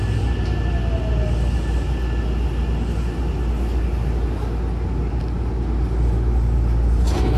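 Electric commuter train carriage rumbling as it comes to a stop at a platform, with a faint whine and a short falling tone early on. About seven seconds in, the sliding doors open with a sudden short burst of air.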